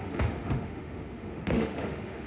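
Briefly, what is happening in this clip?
Aerial fireworks shells bursting.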